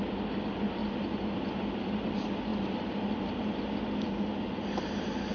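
Aircraft engines running steadily, heard from inside the passenger cabin, with a constant low hum.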